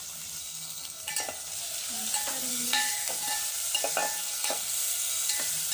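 Onions, tomatoes and green chillies sizzling in oil in an aluminium pot while a metal spoon stirs them, scraping and clinking against the pot many times. The sizzle grows louder about a second in as the stirring starts.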